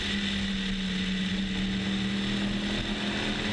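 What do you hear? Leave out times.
Sunbeam Tiger race car's Ford V8 at racing speed, heard from the cockpit. The revs climb and drop repeatedly as it is driven hard, over a steady rush of wind and road noise.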